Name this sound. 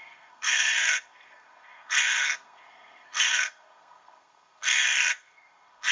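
crow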